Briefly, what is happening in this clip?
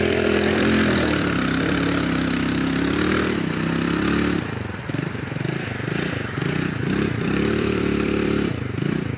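Quad ATV engine idling with a steady, rapid low putter.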